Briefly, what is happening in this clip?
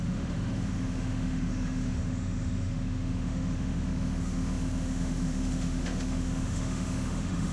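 JCB 4CX backhoe loader's diesel engine running steadily, heard from inside the cab, while its hydraulics work the backhoe arm and bucket.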